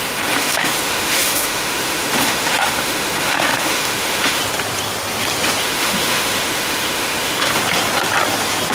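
Scattered light rustles and clicks of macaques' hands and feet moving over dry leaves and gravel, about ten in all, in small clusters over a faint steady hiss.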